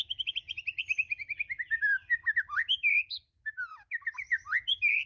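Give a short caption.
White-rumped shama (murai batu) singing in three long phrases separated by short pauses: rapid, varied whistles and sweeping notes. The last phrase opens with a fast trill that slowly falls in pitch before breaking into varied notes again.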